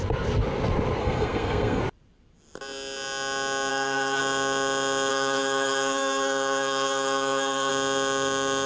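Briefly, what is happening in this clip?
TIG welding arc buzzing with a steady electrical hum.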